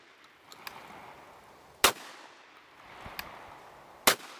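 Beretta A300 Ultima Patrol semi-automatic 12-gauge shotgun fired twice, about two seconds apart, each sharp report trailing off into an echo. A few faint clicks come between the shots.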